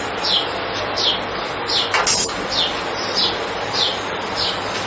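A bird calling in the background with a short, high, falling chirp repeated evenly about every two-thirds of a second. A single sharp tap sounds about two seconds in.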